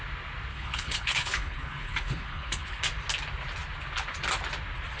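Foil card-pack wrapper crinkling as gloved hands open it: irregular crackles, some in quick clusters, over a steady low hum.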